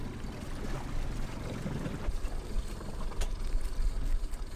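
Wind buffeting the microphone on an open boat, a loud uneven rumble, with a single sharp click about three and a half seconds in.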